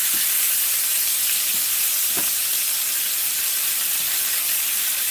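Sirloin steaks frying in butter in a hot pan: a steady high sizzle, with a few faint clicks.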